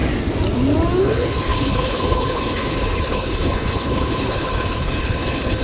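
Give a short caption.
A crowd of motorcycle engines running together.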